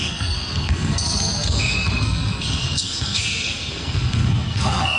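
Basketball dribbled on a hardwood gym floor, with sneakers squeaking in many short, high squeaks as players move, in a large echoing hall.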